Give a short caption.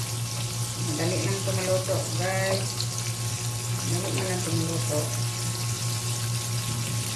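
Fish frying in hot oil in a non-stick pan: a steady sizzle, with a wooden spatula stirring now and then.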